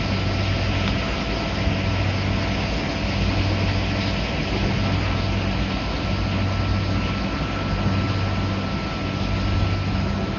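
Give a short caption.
Steady low drone of a distant engine, swelling and fading slowly.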